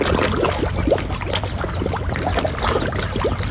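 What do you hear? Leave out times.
Pond-side water trickling and pouring.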